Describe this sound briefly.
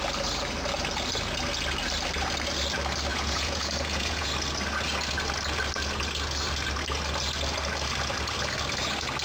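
Water trickling steadily from the spout of a lion-head garden wall fountain into its basin.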